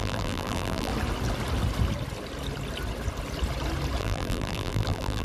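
Water pouring steadily from several small spouts under concrete slabs into a shallow pool, a continuous splashing and gurgling.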